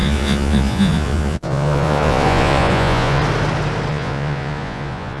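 Military trucks driving in convoy: a low engine rumble that cuts off abruptly, then a steady engine drone with tyre-on-dirt noise. About a second from the end it jumps to a louder, closer engine and road noise as the trucks come near.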